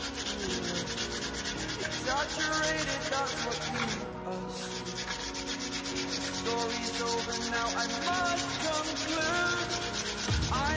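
Sandpaper rubbed back and forth over a scratched, damaged motorcycle body panel, a steady scratchy sanding sound that runs throughout, to smooth the damage before spray painting.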